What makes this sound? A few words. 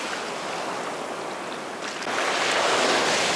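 sea waves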